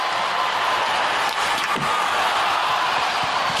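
Hockey arena crowd noise during a shootout attempt, with two sharp knocks about one and a half and two seconds in as the shot is taken and stopped by the goalie.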